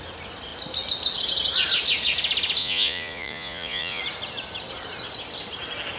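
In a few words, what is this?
sheep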